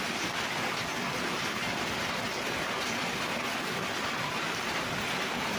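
Steady rain falling on broad-leaved garden plants and a wet, puddled path: an even, unbroken wash of rain noise.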